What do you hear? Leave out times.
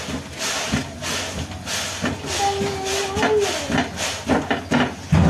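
Scattered light knocks and rubbing as a roti is pressed and turned by hand on a tava over a gas burner.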